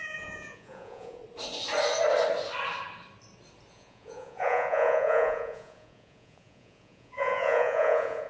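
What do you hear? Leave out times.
A dog and a cat meeting.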